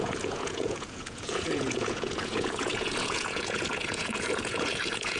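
A stream of liquid poured from a plastic bottle into a pot of plant-dye water, splashing into the liquid already there. It gets stronger about halfway through.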